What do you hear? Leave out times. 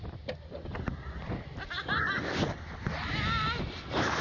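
Wind rushing over the ride camera's microphone in surges as the reverse-bungee capsule swings. Two riders are whooping and laughing in short bursts.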